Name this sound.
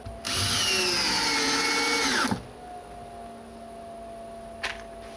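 drill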